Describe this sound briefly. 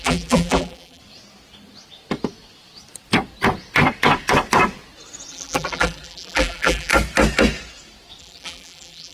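Claw hammer driving nails into wooden floor slats, in six runs of quick blows, several strikes each, with short pauses between the runs.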